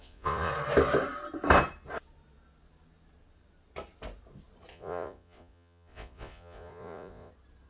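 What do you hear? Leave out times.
Kitchen handling noises: a series of knocks and clicks as things are moved about at the counter.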